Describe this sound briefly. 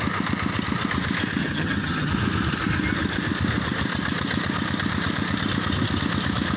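Single-cylinder diesel engine of a two-wheel tractor running steadily with a rapid, even chug, working under load as it hauls a cart of rice sacks through a shallow stream.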